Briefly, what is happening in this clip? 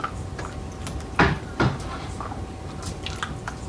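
Siberian husky chewing a tough, jerky-like beef treat: faint scattered clicks and crunches.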